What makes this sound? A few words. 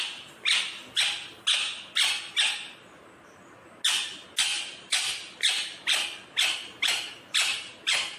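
parrot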